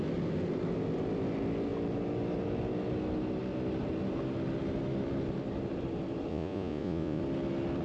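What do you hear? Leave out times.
Scooter engine running at road speed, heard from on board.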